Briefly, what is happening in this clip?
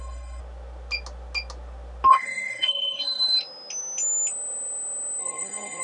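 Sine test tones from a signal generator played through the Harman Kardon HK503 amplifier and speakers.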